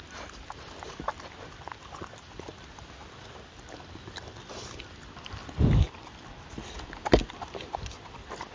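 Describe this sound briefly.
Two dogs eating from wooden bowls close to a microphone: scattered small clicks of chewing, licking and muzzles knocking the bowls.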